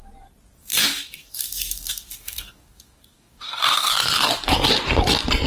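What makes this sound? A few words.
vegetable peeler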